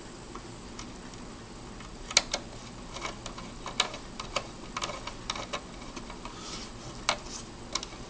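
Small screwdriver turning screws down through a circuit board into standoffs: faint, irregular clicks and light scrapes, with a few sharper clicks among them.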